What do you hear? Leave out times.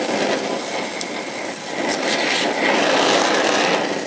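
DHC2000 oxyacetylene torch flame hissing steadily while welding chromoly tubing with filler rod, with frequent small crackles and pops from the weld.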